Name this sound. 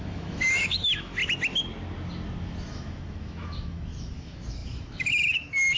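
thrush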